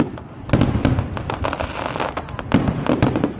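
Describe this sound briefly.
Aerial fireworks shells bursting overhead in a string of sharp bangs, some in quick pairs.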